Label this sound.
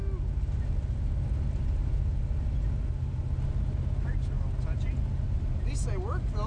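truck engine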